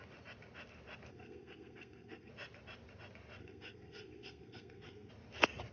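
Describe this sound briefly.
A dog panting steadily.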